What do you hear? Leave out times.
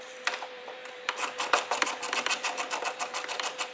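Ratchet socket wrench clicking as a nut is turned in the engine bay.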